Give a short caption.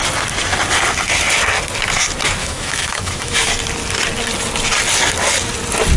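Plant-fibre cord being wound and pulled tight around a wooden pole, with light rustling, scratching and small clicks of fibre against wood.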